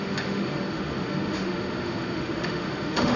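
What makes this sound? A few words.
baler door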